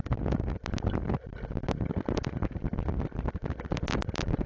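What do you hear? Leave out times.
Ride-mounted camera jolting and rattling over a rough, overgrown dirt trail: a continuous rumble broken by constant irregular knocks and clatter, with tall grass and branches brushing past close by.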